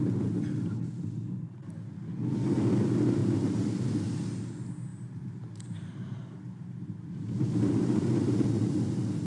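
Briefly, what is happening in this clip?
Long breaths blown into a handheld microphone.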